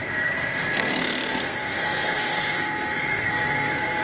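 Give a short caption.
Motor-driven buffing wheel running with a steady whine, with stretches of rushing hiss as a steel knife blade is pressed against the spinning wheel for polishing.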